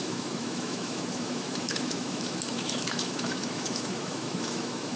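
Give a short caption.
A corgi chewing and biting noodles taken off wooden chopsticks: faint scattered clicks and smacks of its mouth, over a steady low hum.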